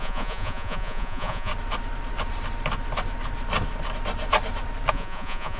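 Small razor saw cutting a notch in a guitar's wooden back reinforcement strip (back graft) with short, quick strokes, about three or four a second.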